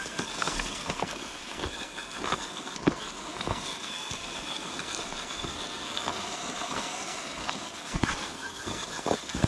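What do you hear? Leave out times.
Axial Early Bronco RC crawler's electric motor and gearbox whining as it crawls, the pitch rising and falling with the throttle, with tires crunching and clicking over the terrain.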